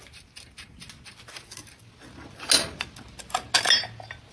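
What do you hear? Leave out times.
Steel hydraulic cylinder parts and hose-guard bracket being handled in a bench vise: scattered metal clinks and knocks.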